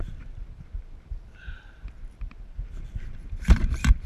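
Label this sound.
fishing reel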